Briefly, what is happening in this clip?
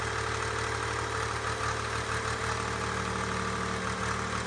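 John Deere 300B loader backhoe's diesel engine running steadily at idle, driving its newly rebuilt radial hydraulic pump. A steady higher tone sits over the low engine sound and shifts slightly a few times.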